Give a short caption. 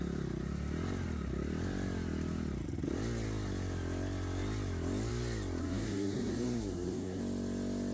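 Honda CRF250 dirt bike's single-cylinder four-stroke engine running under constantly changing throttle. Its pitch rises and falls over and over as it is ridden.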